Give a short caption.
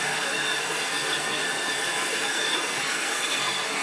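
Handheld gas torch burning with a steady hiss while brazing copper refrigerant tubing.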